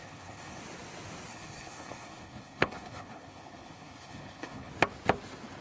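Knife slicing a tomato on a wooden cutting board, the blade knocking the board once about three seconds in and three more times close together near the end. A steady hiss runs underneath before the knocks begin.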